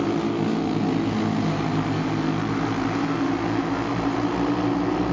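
A field of racing dirt karts with Briggs & Stratton Animal single-cylinder four-stroke engines running at speed together in a steady, many-toned drone.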